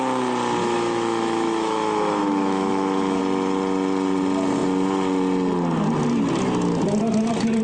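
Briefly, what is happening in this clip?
Portable fire pump's petrol engine running hard while it pumps water through the hoses.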